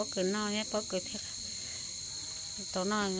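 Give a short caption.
Steady high-pitched insect chorus that runs without a break.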